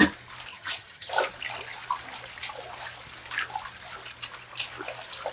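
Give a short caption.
Napa cabbage leaves being swished and rinsed by gloved hands in a plastic basin of water.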